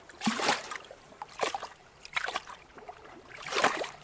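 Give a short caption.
Small lake waves lapping against rocks.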